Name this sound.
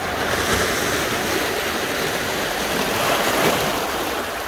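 sea waves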